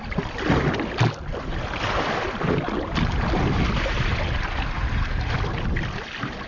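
Choppy sea slapping and splashing against the stern and hull of a small drifting boat, in irregular surges, with wind buffeting the microphone.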